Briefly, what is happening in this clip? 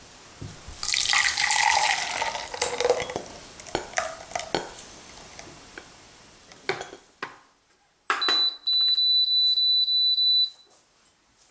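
Silicone-coated whisk beating a thin, frothy custard mixture in a glass bowl: liquid sloshing with quick clicks against the glass.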